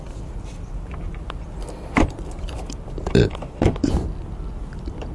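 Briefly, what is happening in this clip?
A few sharp clicks and knocks from hands working a Yamaha scooter's ignition key and handlebar.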